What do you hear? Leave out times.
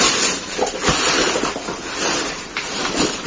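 Bubble wrap and plastic packaging rustling and crinkling in irregular bursts as it is handled.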